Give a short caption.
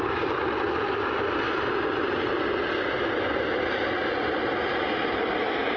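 Jet airliner coming in to land, its engines growing louder as it approaches and passes, with engine whines sliding down in pitch.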